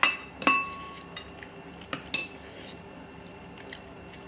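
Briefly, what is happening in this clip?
Tableware clinking: metal spoons knocking against glass serving bowls and a ceramic plate.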